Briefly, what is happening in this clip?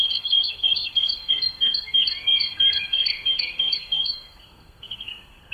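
Songbirds singing in the tree canopy.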